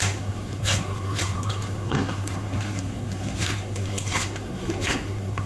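Several faint, short taps and scuffs of a hand pressing and kneading soft homemade dough-like clay against a granite countertop, over a low steady hum.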